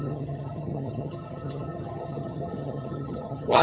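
Steady low background rumble and hiss from an open microphone on a live-stream call line, with a man's voice starting just before the end.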